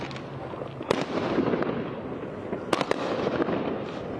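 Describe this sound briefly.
Aerial fireworks going off overhead.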